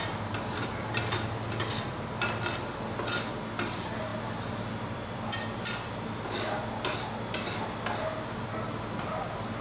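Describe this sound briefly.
Two metal spatulas chopping Oreo cookies on the steel cold plate of a rolled ice cream machine.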